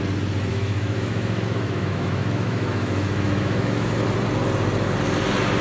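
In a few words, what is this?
lawn mower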